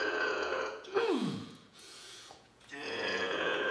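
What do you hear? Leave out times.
A man's loud, forceful exhales and groans as he strains through two reps of a cable tricep extension. Each is a long breathy sound ending in a falling groan: the noise he makes on purpose when exhaling on the effort, which he says makes him 20% stronger.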